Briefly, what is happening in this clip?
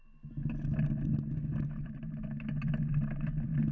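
Drift trike rolling fast downhill on asphalt: a loud, steady rumbling drone from its wheels on the road surface.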